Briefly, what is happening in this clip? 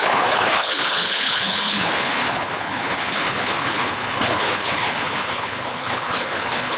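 Small electric motors of Lionel model-train accessories running, with scattered clicks and rattles.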